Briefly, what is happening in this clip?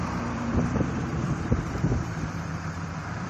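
A motor vehicle engine idling close by, a steady low hum that shifts slightly in pitch now and then.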